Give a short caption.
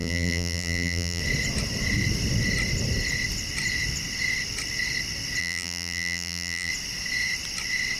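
Crickets chirping.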